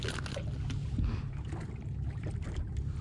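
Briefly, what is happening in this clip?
Water sloshing and lapping against the side of a small boat, with wind on the microphone.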